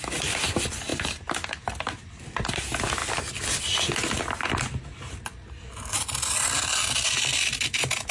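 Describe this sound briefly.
A small hand-ground Magnacut knife blade slicing through printer paper in several strokes, the paper hissing and tearing as it is cut, with crinkling as the sheet is handled. It is a paper-cutting sharpness test, and the blade comes across as sharp but not razor sharp.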